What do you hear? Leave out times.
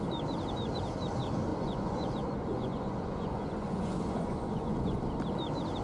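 Road noise of heavy container lorries passing on a highway.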